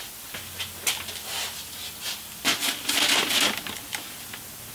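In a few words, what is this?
masking paper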